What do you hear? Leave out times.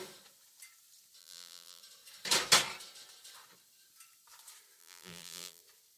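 Metal cookware clattering: a frying pan is lifted off the grate of a camp stove and a utensil scrapes and knocks against it while scooping food out.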